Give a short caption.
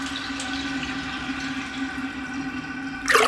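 Bathwater in a filled tub.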